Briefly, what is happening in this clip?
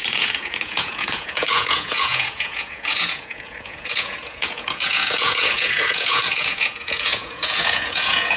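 Small balls rolling and clattering down plastic marble-run tracks, a dense stream of rattling clicks.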